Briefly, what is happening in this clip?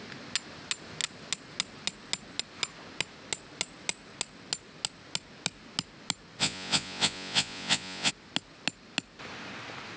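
Hammer driving a steel tent peg into firm ground.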